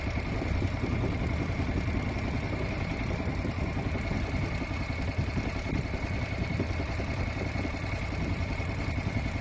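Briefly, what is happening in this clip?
A small boat's engine running steadily underway: a constant low rumble with a steady high whine on top.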